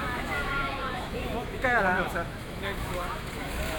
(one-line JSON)
{"title": "中山區正義里, Taipei City - Walking in the streets at night", "date": "2014-02-28 21:35:00", "description": "walking in the Street, Through a variety of different shops\nPlease turn up the volume a little\nBinaural recordings, Sony PCM D100 + Soundman OKM II", "latitude": "25.05", "longitude": "121.52", "timezone": "Asia/Taipei"}